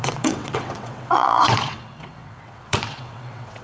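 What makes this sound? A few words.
basketball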